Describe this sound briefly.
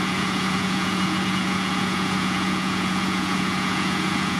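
Heavy road-construction machinery's diesel engine running at a steady speed, with an even hum that does not change.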